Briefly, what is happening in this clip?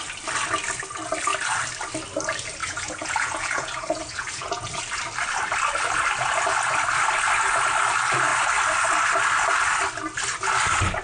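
Tap water running into a sink while hands are washed after handling raw chicken.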